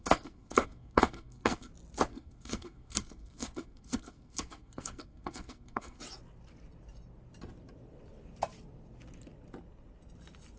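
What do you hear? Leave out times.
Kitchen knife slicing scallions into fine shreds on a plastic cutting board.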